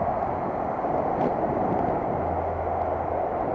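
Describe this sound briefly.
Steady rushing wind and road noise from a bicycle riding along a paved path, picked up by a bike-mounted camera.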